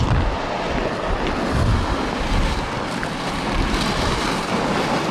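Battery-powered ice auger drilling a hole through lake ice, a steady noisy drone, with gusts of wind buffeting the microphone.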